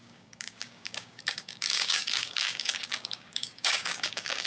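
Foil wrapper of a Bowman Chrome baseball card pack being crinkled and torn open by hand, in quick irregular bursts that start about half a second in and are loudest around two seconds in and near the end.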